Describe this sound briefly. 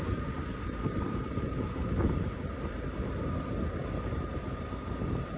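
Yamaha motorcycle riding at steady cruising speed in fourth gear.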